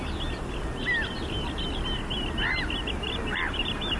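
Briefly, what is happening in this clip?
A bird calling outdoors.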